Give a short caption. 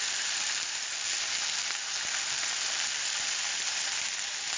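Salt-crusted Pacific saury frying in a pan.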